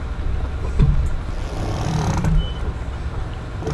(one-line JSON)
{"title": "Washington St, Newport, RI, USA - Dock Line", "date": "2019-09-01 11:00:00", "description": "Sound from a dock line.\nZoom h6", "latitude": "41.49", "longitude": "-71.32", "timezone": "America/New_York"}